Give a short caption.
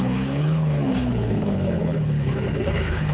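Off-road 4x4 engine running continuously under load, its pitch repeatedly climbing and dropping back as it is revved and eased off.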